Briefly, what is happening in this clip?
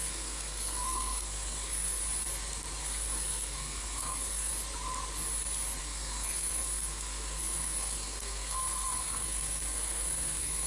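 Steady high-pitched hiss of a night-time insect chorus.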